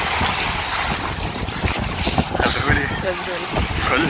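Feet splashing through shallow seawater as a man runs out of the sea, with wind buffeting the microphone. A man's voice comes in over it during the second half.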